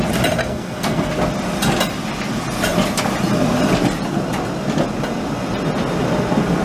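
Tatra T5C5 tram rolling past on the rails: a steady rumble with scattered sharp clicks of the wheels on the track.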